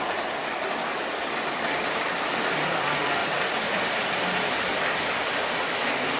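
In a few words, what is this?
model train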